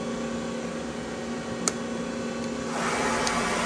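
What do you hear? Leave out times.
Steady electrical and mechanical hum of a powered-up Sunfirm CHT 5680 CNC lathe standing with its spindle stopped.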